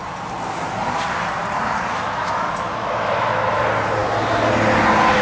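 A passing motor vehicle, its noise growing steadily louder as it approaches.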